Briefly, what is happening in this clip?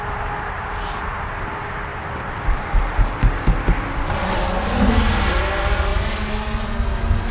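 DJI quadcopter drone's propellers whining as it descends and hovers low close to the microphone, the pitch wavering up and down as the motors hold position.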